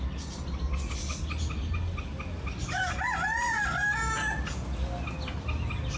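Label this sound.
rooster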